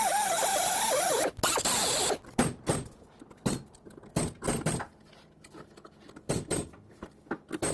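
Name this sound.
cutoff wheel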